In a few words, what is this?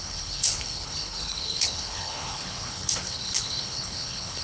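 insects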